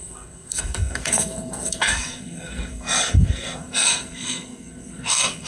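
A person breathing hard in a string of short, noisy breaths, four of them stronger than the rest. About half a second in come a few sharp knocks from the phone being handled.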